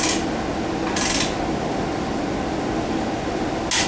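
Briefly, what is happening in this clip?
Hand ratchet turning bolts on an engine being fitted with its oil scavenge pumps.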